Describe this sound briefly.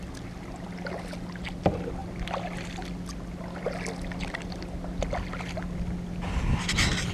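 Kayak paddling: the paddle blades dip and splash the water stroke after stroke.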